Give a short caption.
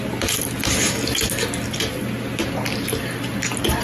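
Fingers kneading and mixing rice with mashed cauliflower-leaf paste on a steel plate: soft, sticky squishing with many small irregular clicks.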